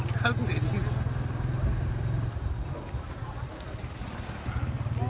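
An engine running with a low, steady pulsing hum that drops somewhat quieter in the middle, with brief voices near the start.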